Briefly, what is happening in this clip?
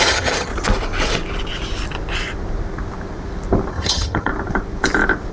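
Sheet of computer paper being folded and creased by hand.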